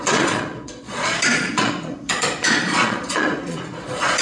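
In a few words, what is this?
hitch latch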